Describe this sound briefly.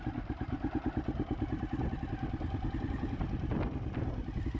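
Honda XL600R's single-cylinder engine running under load.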